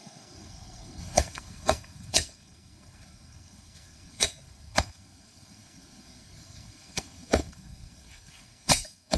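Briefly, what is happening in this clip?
Sharp chopping strikes of a blade on wood. They come one at a time with short pauses.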